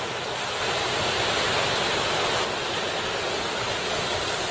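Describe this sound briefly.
Small sea waves washing in the shallows, with wind buffeting the microphone.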